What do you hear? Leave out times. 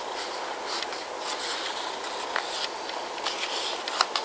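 Origami paper rustling and crackling faintly as hands fold and press its flaps: irregular small crisp crinkles and taps, a few sharper than the rest.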